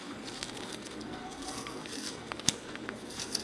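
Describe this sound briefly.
Carving knife cutting small chips out of a wooden figure: irregular crisp snaps and short scraping cuts as the knife point works wood out from a tight spot.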